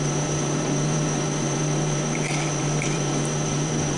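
Steady low electrical hum with a thin high whine over it, and two faint light clicks a little past halfway as small valve parts are handled on a brass pump manifold head.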